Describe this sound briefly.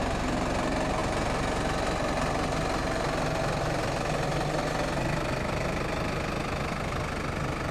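Case IH JXU 105 tractor's diesel engine running steadily as its rear-mounted homemade crane lifts a jumbo bag.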